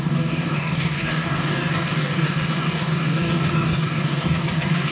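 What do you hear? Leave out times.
1967 Camaro SS's 350 small-block V8 idling steadily, heard first from the driver's seat.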